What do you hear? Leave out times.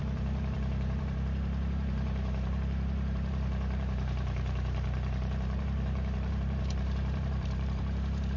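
Excavator engine running steadily under load while its steel bucket digs into rocky clay and gravel.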